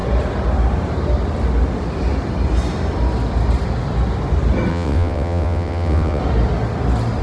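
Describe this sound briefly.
Steady low rumble of a gym's background noise.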